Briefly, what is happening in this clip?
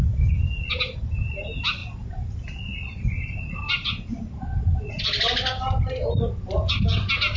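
Small wild birds calling.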